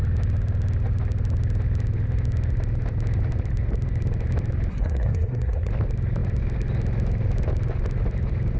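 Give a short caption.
Steady low rumble of a vehicle driving along a road, picked up by a camera mounted on the vehicle.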